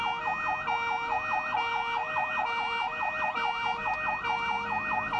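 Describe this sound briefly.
Ambulance siren sounding on an emergency run, heard from the vehicle's own cab as a rapid warbling yelp.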